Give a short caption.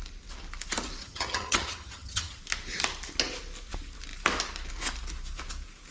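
Ratcheting socket wrench tightening a front axle nut: faint, irregular clicks as the ratchet is swung back and forth.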